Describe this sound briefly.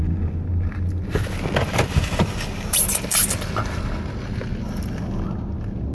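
Handling noise from a camera being picked up and turned around inside a car.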